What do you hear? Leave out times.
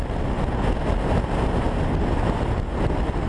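Steady rush of wind and road noise from an open-top convertible cruising at highway speed, heaviest in the low end.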